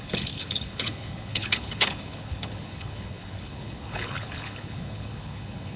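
Water lapping against a fishing boat's hull over a steady low hum, with a series of sharp clicks and knocks in the first two seconds and another short cluster about four seconds in.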